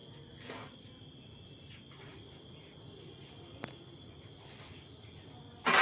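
Crickets chirring steadily in the background while large taro leaves are handled; a single short, loud rustle of a taro leaf being spread flat about five and a half seconds in, with a faint click near the middle.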